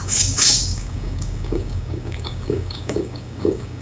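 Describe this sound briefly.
Close-miked mouth sounds of a person eating shrimp.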